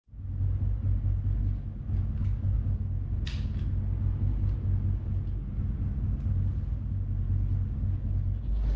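A steady low rumble with a few sharp plastic clicks, the loudest about three and a half seconds in, as a GoPro chest-mount harness is handled and adjusted. It ends in a short whoosh near the end.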